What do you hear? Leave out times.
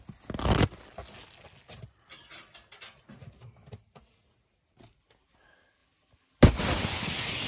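Ice pellets ticking and pattering irregularly on the tent fabric.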